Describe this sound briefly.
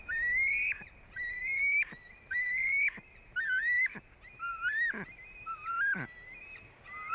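A juvenile eagle's begging calls.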